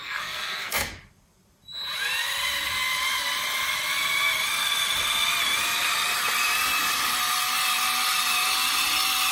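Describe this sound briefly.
Small Circuitcube electric drive motor and gearing of a LEGO shunter locomotive whining as it runs along the track.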